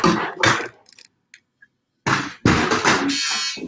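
Knocks and scraping from studio lighting gear being moved and adjusted, a cluster of clunks just after the start and more near the end. A short buzzy tone sounds for under a second near the end.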